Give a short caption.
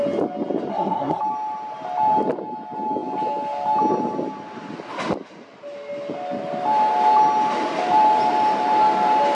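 JR West 207 series electric train pulling into a station and braking to a stop: wheels clicking over rail joints and the motors' electric whine falling in pitch as it slows.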